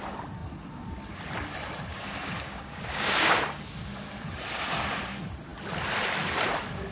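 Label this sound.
sea waves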